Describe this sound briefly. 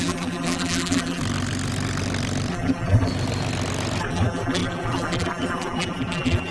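P-51 Mustang's V12 Merlin engine running steadily at low power while taxiing.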